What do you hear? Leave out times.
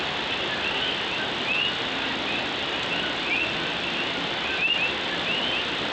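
Steady rain drumming on an old tin roof, under a chorus of Puerto Rican coquí frogs giving many short rising chirps, with a few nearer calls standing out louder.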